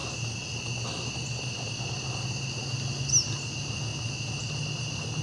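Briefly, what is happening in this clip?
Dusk chorus of crickets and other insects trilling steadily.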